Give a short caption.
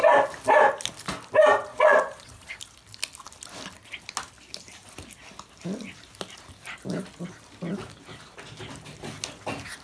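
Puppies growling and yapping over a piece of raw meat.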